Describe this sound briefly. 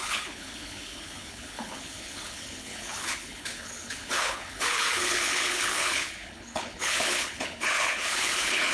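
Factory workshop noise.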